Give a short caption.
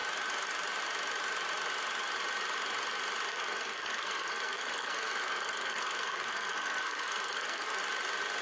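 8mm film projector running steadily, a continuous mechanical running sound with a constant high whine.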